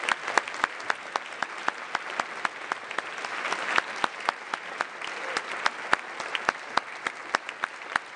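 Audience applauding, with sharp single hand claps standing out close by. The applause eases off after the first second and builds again near the end.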